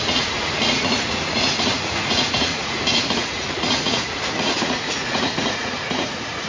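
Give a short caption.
Long freight train of container flatcars passing at speed over jointed rail, the wheelsets striking the rail joints in a fast, steady clickety-clack rhythm.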